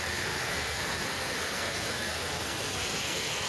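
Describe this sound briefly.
Steady rush of water from a small waterfall cascading over rocks into a river pool.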